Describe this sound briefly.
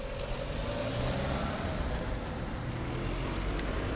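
A car driving past at low speed.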